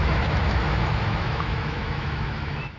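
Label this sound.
handling noise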